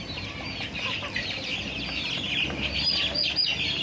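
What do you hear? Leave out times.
Backyard chickens feeding, with a steady chatter of short, high chirps and clucks.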